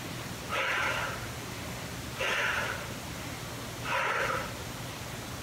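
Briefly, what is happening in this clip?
A woman's faint, audible breaths in time with repeated side-lying leg lifts against a mini resistance band.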